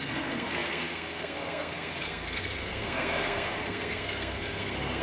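A machine running: an even hiss with a steady low drone that grows stronger about two seconds in.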